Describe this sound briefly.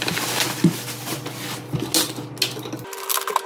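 Plastic bubble wrap and protective film being pulled and torn off, with irregular crinkling, rustling and tearing crackles.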